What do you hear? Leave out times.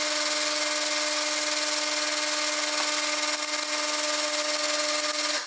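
Small bench metal lathe running.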